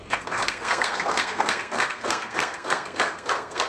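Audience applauding, the clapping starting a moment in.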